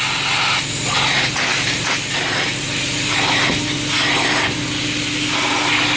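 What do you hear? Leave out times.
Truck-mounted carpet-cleaning unit's vacuum drawing through a handheld upholstery extraction tool, a loud hiss with a steady hum under it. The hiss swells and drops as the tool is stroked across the fabric and lifted off it.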